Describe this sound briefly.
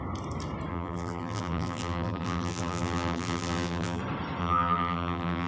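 Sun-dried masoor dal tisauri (lentil wadis) crumbled between the fingers, giving a dry crackling crunch over a steady background rumble.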